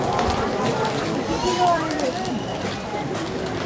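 People's voices talking and calling out among the spectators, with no bat or glove sound.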